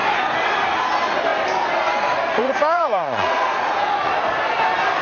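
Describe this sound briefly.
Basketball bouncing on a hardwood gym floor under the steady chatter and calls of a gym crowd, with sneakers squeaking sharply a few times.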